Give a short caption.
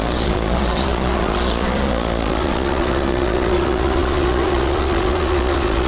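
Steady low mechanical hum with a constant tone under a background hiss.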